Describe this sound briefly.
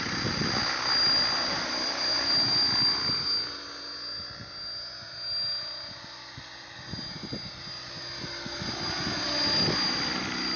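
Mikado Logo 600 electric RC helicopter in flight: a steady high-pitched whine over the whoosh of the spinning rotor blades, swelling and fading as the helicopter moves back and forth.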